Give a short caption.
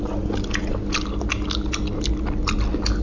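Close-miked chewing of sea snail meat in spicy sauce: a run of short, wet mouth clicks and smacks. A steady low hum sits underneath.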